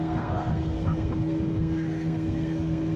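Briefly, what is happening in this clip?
Speedboat's outboard motor running steadily at speed, with water rushing in the wake.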